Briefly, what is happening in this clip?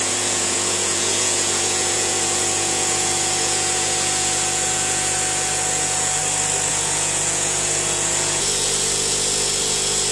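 Aquarium air pumps humming steadily, with a hiss of air bubbling through the tanks. The hum's tone shifts abruptly a few times.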